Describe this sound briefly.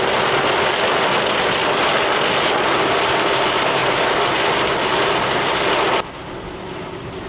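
Heavy rain drumming steadily on a car's roof and windscreen.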